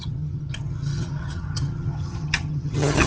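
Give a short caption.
Chewing on chicken with small wet mouth clicks.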